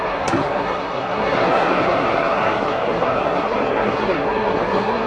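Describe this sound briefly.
A lorry engine running.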